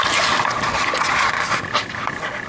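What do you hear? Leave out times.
Camera handling noise: clothing rustling against the microphone, with many small clicks and taps.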